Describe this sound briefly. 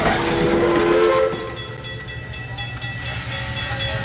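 Steam locomotive venting steam.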